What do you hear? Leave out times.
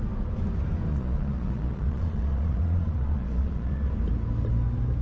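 City street ambience: a steady low rumble of traffic that does not let up.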